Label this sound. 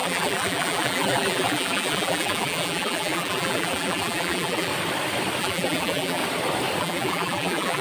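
stream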